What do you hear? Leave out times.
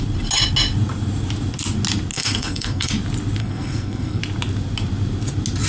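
A knife cutting a baked apple cake on parchment paper and a slice being lifted out.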